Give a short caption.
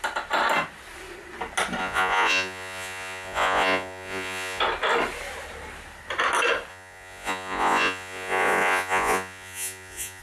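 Wood knocking on wood with metal clinks as homemade wooden bar clamps are set across a glued-up board panel and metal pins are fitted into their holes.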